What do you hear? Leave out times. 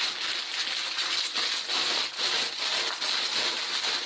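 A plastic bag of oyster mushroom grain spawn being squeezed and kneaded by hand: the bag crinkles and the grain crackles continuously as the clumped, mycelium-bound grain is broken apart into loose kernels.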